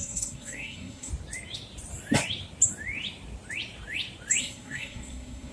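Small wild songbirds calling: a faint string of short rising chirps, nearly two a second, with a single sharp click about two seconds in.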